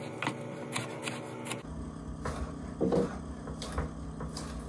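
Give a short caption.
Knife chopping cucumber on a wooden cutting board: irregular knocks of the blade striking the wood.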